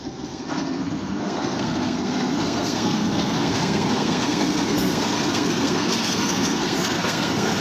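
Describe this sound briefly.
Diesel-hauled passenger train passing close by over a girder bridge, wheels clattering over the rail joints.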